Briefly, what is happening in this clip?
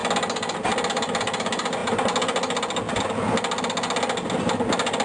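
Steel roller coaster train being hauled up its chain lift hill, the lift clattering rapidly and steadily.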